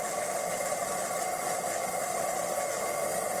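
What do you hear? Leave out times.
Four-cylinder oscillating steam engine for a model boat running steadily on steam, a continuous hiss of exhaust steam over its mechanical running.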